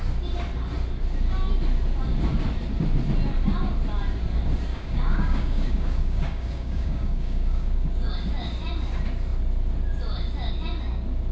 Dadu District, Taichung City - Coastal Line (TRA)
Coastal Line (TRA), from Jhueifen station to Dadu Station
Taichung City, Taiwan, 19 January, ~10:00